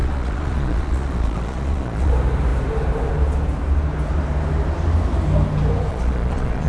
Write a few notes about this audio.
a slow walk through stefan rummel's sound installation, 'within the range of transition', which is placed in a passageway between a quiet courtyard and maribor's main square. recorded quasi-binaurally.